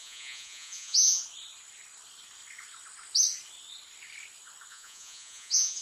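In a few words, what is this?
bird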